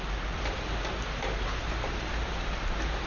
berlin, sanderstraße: vor architekturbüro - the city, the country & me: in front of an architect's office
under porch of the office
the city, the country & me: july 18, 2012
99 facet of rain
Berlin, Germany, July 2012